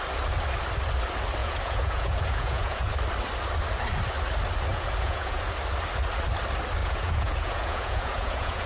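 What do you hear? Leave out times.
Shallow river running over stones: a steady rush of water, under a low, uneven rumble.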